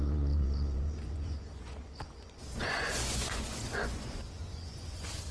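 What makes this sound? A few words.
film score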